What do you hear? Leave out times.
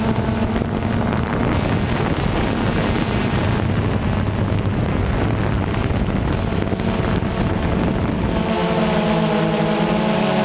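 Motor and propeller noise from the small aircraft carrying the camera, over a heavy rush of wind on the microphone.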